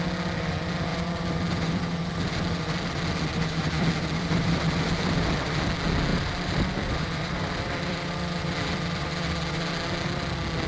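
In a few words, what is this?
drone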